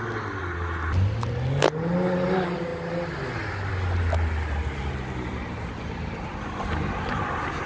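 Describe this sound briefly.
Nissan GT-R's twin-turbo V6 revving and accelerating, its pitch climbing and falling in several surges.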